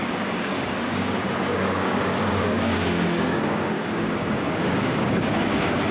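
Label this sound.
street traffic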